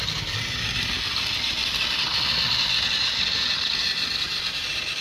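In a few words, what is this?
toy train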